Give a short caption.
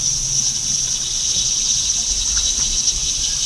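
A steady, high-pitched chorus of insects buzzing without a break, with a faint low rumble beneath.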